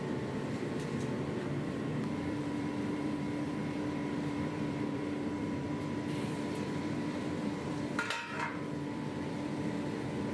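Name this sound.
machine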